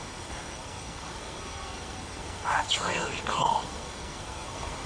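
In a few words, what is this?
voice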